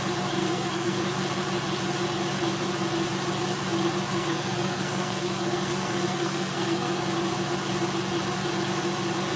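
KitchenAid tilt-head stand mixer running at a steady speed, its whisk beating Italian meringue of egg whites and hot sugar syrup; an even, unchanging motor hum.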